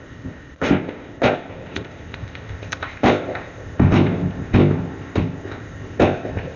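Fireworks going off at a distance: about ten sharp bangs at irregular spacing, each trailing off in a short echo, over a low steady rumble.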